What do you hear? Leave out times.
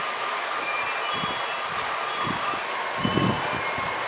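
Hands pressing crumbly motichoor laddu mixture into balls in a steel bowl, with a few soft bumps, over a steady hiss with scattered faint chime-like tinkling tones.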